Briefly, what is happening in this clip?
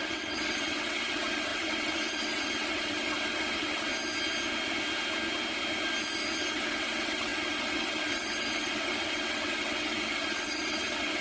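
Robotseed CNC router spindle running with a steady high whine while a small end mill cuts Delrin, with a steady cutting hiss.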